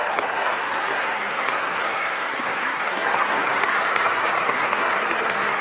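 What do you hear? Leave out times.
A large audience applauding steadily.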